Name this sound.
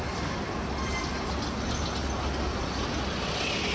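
vehicle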